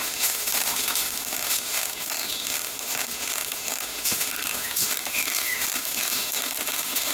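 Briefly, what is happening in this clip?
Auger bit turned in a hand brace, boring into a log.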